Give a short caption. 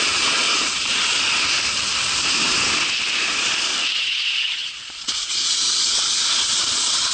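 Snowboards sliding and carving on firm, packed snow: a continuous hissing scrape that swells and fades with the turns, with a few brief lulls.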